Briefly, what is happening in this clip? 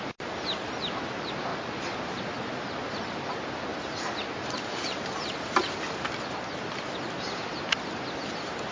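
Domestic chickens clucking with faint short high chirps over a steady outdoor hiss, broken by a few sharp clicks.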